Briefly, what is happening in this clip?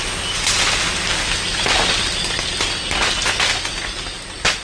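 Leaves rustling and twigs cracking as an orangutan handles and breaks branches, with a handful of sharp snaps.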